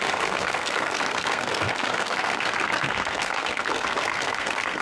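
Studio audience applauding steadily, a dense run of many hands clapping at once.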